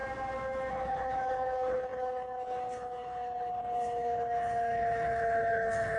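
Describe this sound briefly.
Fire truck's mechanical siren winding down: one long tone with a slowly falling pitch.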